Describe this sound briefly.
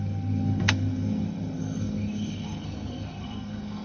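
Small birds chirping and calling over a steady, pulsing low hum.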